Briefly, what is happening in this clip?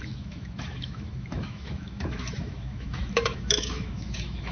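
A metal ladle and strainer clinking against a large aluminium pot while scooping and stirring liquid.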